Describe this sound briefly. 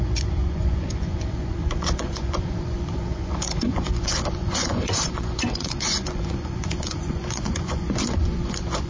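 Metallic clicking and clinking of a 10 mm socket wrench on a car battery's terminal nut as the terminal clamp is loosened.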